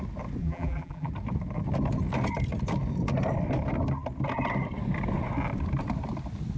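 Wind buffeting the microphone on a small boat at sea, a steady low rumble, with a run of sharp clicks and knocks between about one and a half and four and a half seconds in.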